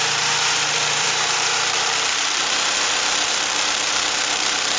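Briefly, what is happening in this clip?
Power drill spinning the Simson SR50's 50 cc two-stroke engine over by the flywheel.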